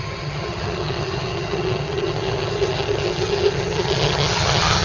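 An Airbus A310-304 MRTT's twin turbofan engines spool up for its departure roll. A low rumble and a whining tone grow steadily louder, and near the end a second, higher whine climbs in pitch.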